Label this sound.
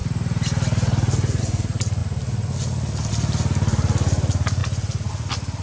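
engine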